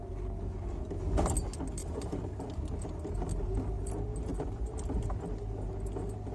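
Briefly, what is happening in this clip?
Inside a vehicle crawling over a rough, rutted dirt road: the engine runs at a steady low drone while the cabin rattles and jangles.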